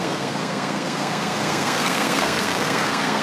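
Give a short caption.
Wind rushing over the microphone of a moving motorcycle, with the engine's steady hum underneath.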